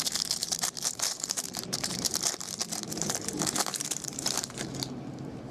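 Trading cards and their pack being handled by hand: a dense run of crinkling and small clicks that settles down about four and a half seconds in.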